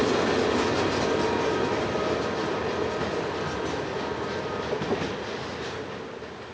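Loaded taconite ore hopper cars rolling past on the rails, the sound fading steadily as the end of the train moves away.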